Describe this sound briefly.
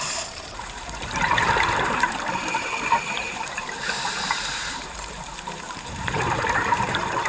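Scuba diver breathing underwater through a regulator.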